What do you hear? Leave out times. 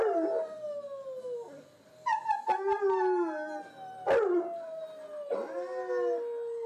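Young male American Akita howling.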